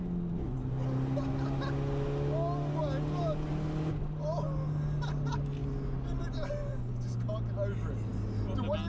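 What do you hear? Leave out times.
Tuned VW Golf 1.9 TDI four-cylinder turbodiesel heard from inside the cabin under acceleration.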